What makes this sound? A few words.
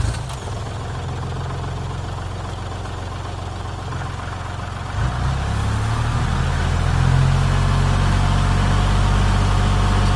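tractor engine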